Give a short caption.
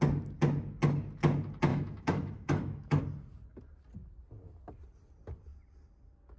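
Truck cab door being unlatched and opened, with a few sharp clicks and clunks from the handle and latch.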